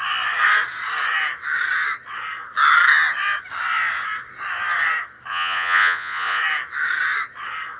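Crows cawing: a run of about a dozen harsh caws, one after another with barely a pause between them.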